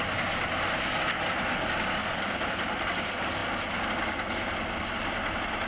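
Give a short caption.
Diesel engine of a Shantui SD16E crawler bulldozer running steadily as the dozer works the road with its blade.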